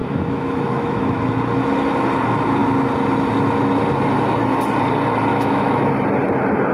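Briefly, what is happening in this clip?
Fire engine's diesel engine running with a steady drone and whine in the station bay.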